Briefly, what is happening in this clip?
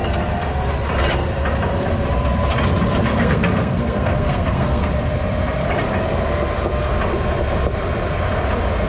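Farm tractor engine running steadily as it tows a grain wagon.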